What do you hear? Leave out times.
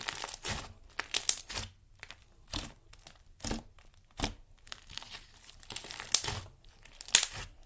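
Hands squeezing, poking and pressing a thick brown slime, making rapid sticky crackles and pops over a low steady hum.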